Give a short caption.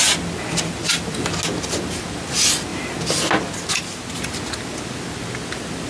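Thin card pieces of a paper miniature kit handled and slid on a cutting mat: two short scraping rustles and a few sharp taps and clicks.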